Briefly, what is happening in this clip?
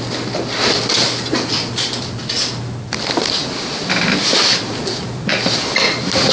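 A dog and a cat play-wrestling on a hardwood floor.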